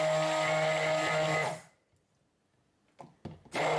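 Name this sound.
immersion blender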